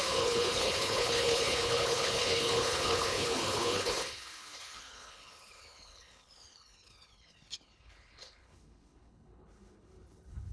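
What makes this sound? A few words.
electric motor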